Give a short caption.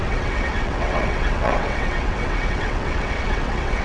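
Steady low rumble of a bowling alley: pinsetter and ball-return machinery running, with balls rolling on the lanes.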